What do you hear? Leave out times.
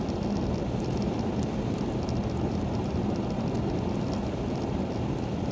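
Steady road and tyre noise from a car driving on a wet highway in rain, heard from inside the cabin, with a low hum under it and occasional faint ticks of rain on the windscreen.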